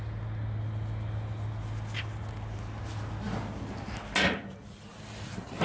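Steel hood of a 1972 Chevrolet C20 pickup being closed: one sharp thump, then a louder slam about a second and a half later with a short metallic ring. A low steady hum runs underneath until just before the hood comes down.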